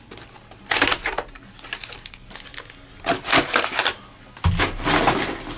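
Hands handling a cardboard trading card box and cards: several short rustles and crinkles of card and wrapper, the loudest about three and a half seconds in.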